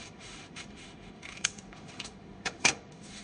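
Scissors cutting construction paper in a few separate snips, with paper rustling. A sharp click about two and a half seconds in is the loudest sound.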